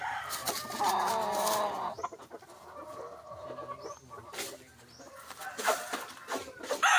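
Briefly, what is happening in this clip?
Roosters crowing.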